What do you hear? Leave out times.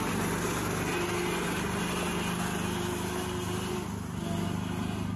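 A small single-cylinder engine (a 420cc Duromax) on a homemade mini Pinzgauer 6x6 runs steadily as the vehicle drives off. The sound fades gradually as it moves away.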